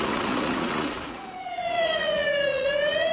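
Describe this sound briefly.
Emergency-vehicle sirens on moving fire engines.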